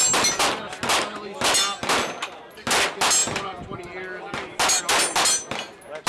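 9mm pistol shots on an outdoor range, fired in quick irregular strings: about a dozen sharp reports, several followed by short high metallic pings. Some shots come in pairs a third of a second apart.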